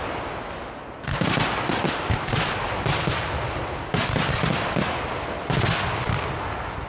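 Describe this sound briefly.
Aerial fireworks finale: a rapid, near-continuous barrage of shell bursts and crackle.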